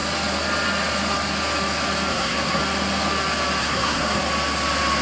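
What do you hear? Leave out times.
Case IH 840 tractor's diesel engine pulling a trailed forage harvester chopping maize and blowing it through its spout into a trailer.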